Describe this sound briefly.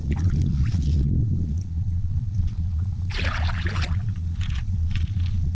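A flats skiff being poled across shallow water: a low, surging rumble of wind and water on the microphone, with small knocks and splashes from the push pole.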